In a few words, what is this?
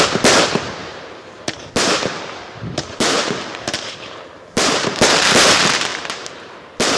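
fireworks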